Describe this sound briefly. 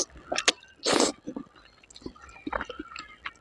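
A person eating fried egg and noodles.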